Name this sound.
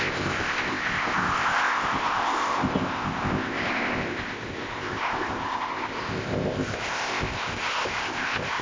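jet engine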